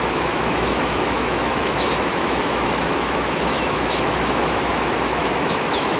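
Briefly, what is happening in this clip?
Steady rush of a flowing river.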